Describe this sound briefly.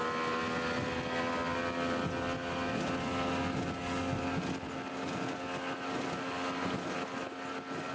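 Yamaha 90 hp two-stroke outboard running at speed, pushing the boat hard.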